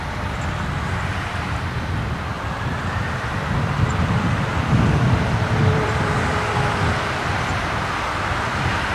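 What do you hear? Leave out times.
Boeing 767-200F's twin jet engines running as the freighter rolls down the runway, slowly growing louder with a steady high whine.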